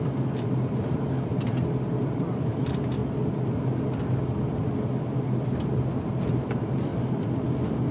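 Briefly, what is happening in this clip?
ATR 72-500 turboprop engines with six-bladed propellers droning steadily in the passenger cabin while the aircraft taxis, a constant low propeller hum under the engine noise. A few faint clicks.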